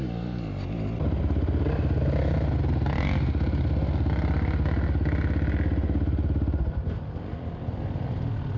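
Dirt bike engine whose revs rise and fall, then run loud and steady for about five seconds before dropping off suddenly, leaving a quieter engine running.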